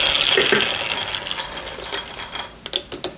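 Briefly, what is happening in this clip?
Metal lathe running with its chuck spinning, a steady mechanical whir.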